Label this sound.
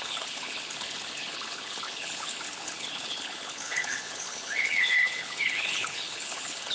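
songbird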